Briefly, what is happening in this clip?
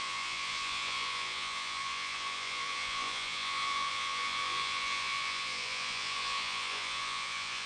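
Small electric Silverlit RC toy helicopter in flight: a steady high-pitched whine from its electric motors and spinning rotor.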